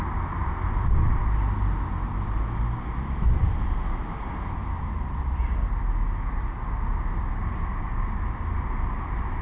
Pedestrian Crossing and Fire Engine, Malvern, UK
A quiet wet day. A fire engine suddenly passes then Belle Vue Terrace returns to normal traffic, the sound of the crossing tone and general ambient audio.
I recorded this by placing my rucksack with the recorder and mics on the footpath at the base of the crossing sign and hoped something would happen.
MixPre 6 II with 2 Sennheiser MKH 8020s.
Worcestershire, England, United Kingdom, 30 September